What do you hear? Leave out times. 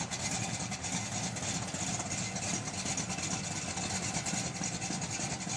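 Muscle car's V8 engine idling close by, a steady rapid pulsing rumble.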